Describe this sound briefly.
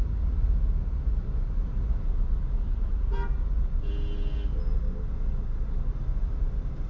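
Steady low rumble of road traffic, broken by short car-horn toots.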